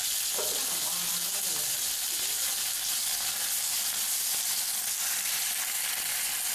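Sliced onions and ginger-garlic paste sizzling in hot oil in a pan while being stirred with a steel spatula: a steady frying hiss that drops away sharply near the end.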